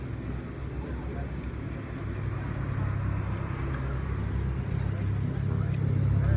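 A motor vehicle passing nearby: a low engine rumble that builds over several seconds, peaks near the end and then fades.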